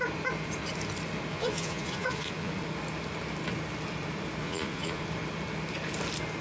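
Lettuce leaves being torn apart by hand: soft crisp rustling and scattered small snaps, with one sharper snap about four and a half seconds in, over a faint steady hum. A woman's short staccato "ah-ah-ah" at the very start.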